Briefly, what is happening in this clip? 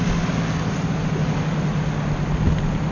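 A steady low motor hum, constant in pitch, under wind and water noise, with a few faint ticks.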